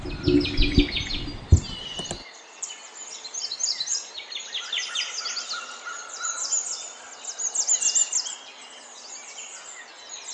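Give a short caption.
Small birds chirping faintly in the background, with quick high chirps and short calls repeating throughout.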